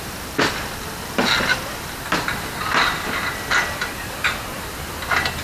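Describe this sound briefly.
Sharp metallic clinks and knocks, about a dozen at uneven intervals, some with a brief ring: parts and tools striking the metal frame of a playset tower during assembly.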